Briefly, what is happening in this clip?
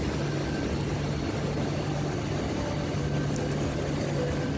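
Indoor hall ambience: a steady low hum over an even background noise.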